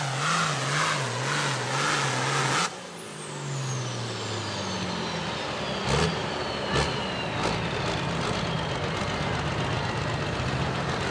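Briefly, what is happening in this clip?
Ford 8600 altered-farm pulling tractor's turbocharged diesel engine running at full power under the load of the sled.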